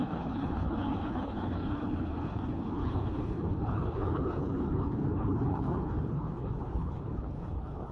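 Jet aircraft flying air show maneuvers overhead, a broad roar that slowly fades away over the last few seconds.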